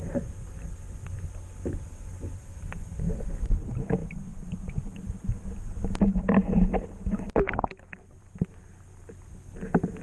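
Muffled underwater rumble and irregular knocks from a GoPro held below the surface beside a drifting kayak. About five and a half to seven and a half seconds in comes a louder run of splashing and knocks as the camera is lifted out and dipped back in, after which the rumble drops away.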